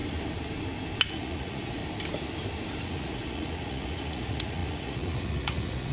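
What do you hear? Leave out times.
Metal serving spoon and knife clinking and scraping against a glass casserole dish and a ceramic plate while food is dished out, over a steady fan hum.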